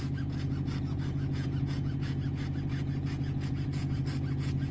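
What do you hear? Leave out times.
Hacksaw sawing through a thick braided mooring rope in quick, even back-and-forth strokes. A steady low engine hum runs underneath.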